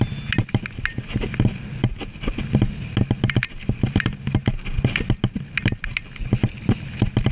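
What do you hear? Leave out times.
Mountain bike ridden fast over a rough dirt trail: a dense, irregular clatter of knocks and rattles over a steady low tyre rumble.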